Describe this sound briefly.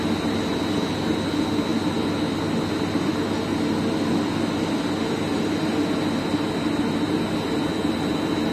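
EDW-15 bead mill with its two pumps running steadily on a test run, a constant machine noise with a thin high whine over it.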